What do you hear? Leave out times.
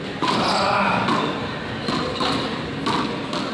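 Frontón rally.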